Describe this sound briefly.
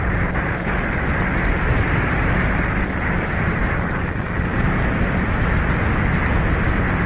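Steady rush of wind and motor noise on the onboard camera of an FMS 1280 radio-controlled trainer plane in flight, in blustery wind.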